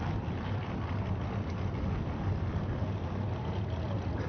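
Drag-race car engines idling at the starting line, a loud, steady low running.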